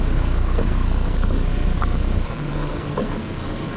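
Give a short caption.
A kayak moving on a lake.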